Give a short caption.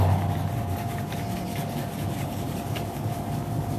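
Pencil rubbing and scratching across drawing paper as lines and shading are laid down, over a steady background hum.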